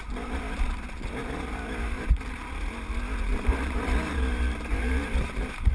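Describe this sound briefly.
Enduro dirt bike's engine running under load as it climbs a rocky trail, with scattered knocks and clatter from the bike striking rocks.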